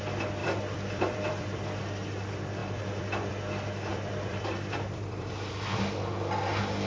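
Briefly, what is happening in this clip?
Bauknecht-built Arçelik 5900E front-loading washing machine starting its programme: a few sharp clicks.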